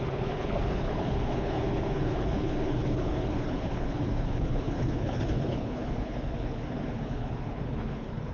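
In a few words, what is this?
car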